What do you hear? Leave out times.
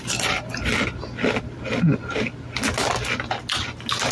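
Lay's potato chip being crunched and chewed, a run of irregular crisp crunches.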